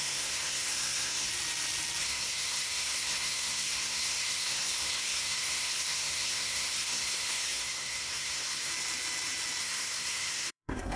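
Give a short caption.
Small geared DC motor of a homemade model tractor spinning its drilling auger: a steady high whine with gear buzz.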